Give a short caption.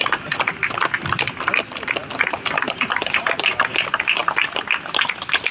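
Many people clapping: a dense, irregular patter of hand claps that goes on steadily.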